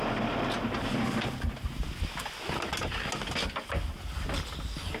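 Knocks, clicks and thumps of someone climbing out of a tractor cab with the camera in hand: cab door and steps banging, over a low steady rumble.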